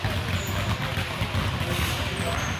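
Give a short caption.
Many basketballs dribbled at once on a hardwood gym floor: a dense, continuous patter of overlapping bounces, with voices of children and coaches mixed in.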